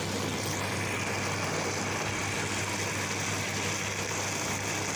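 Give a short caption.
Mutton and bottle-gourd curry sizzling softly in a clay handi: a steady low hiss.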